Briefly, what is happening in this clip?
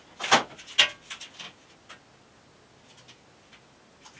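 Handling noise as LED grow-light strips and their cords are fitted under the glass shelves of a metal shelf unit.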